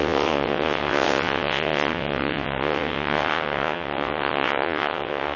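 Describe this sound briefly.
Loud, continuous jet noise from a USAF F-16 Fighting Falcon's single jet engine as the fighter flies past in a display.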